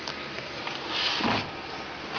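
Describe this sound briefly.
Handling noises while cables are plugged in behind a desktop computer.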